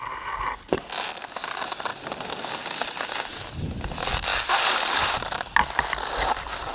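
Scraping and hissing of sliding over groomed snow, with a sharp knock about five and a half seconds in, then crunching and rustling.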